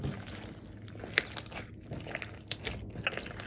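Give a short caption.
A large glossy slime with small beads mixed in, kneaded and stretched by hand: wet squishing with many sharp pops and clicks.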